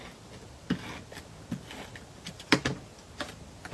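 A few soft, separate clicks and taps as a handheld tape runner lays adhesive on red cardstock and the card pieces are handled, the sharpest click a little under three seconds in.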